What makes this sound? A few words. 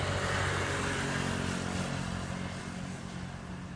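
engine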